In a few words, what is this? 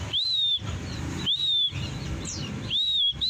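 human whistle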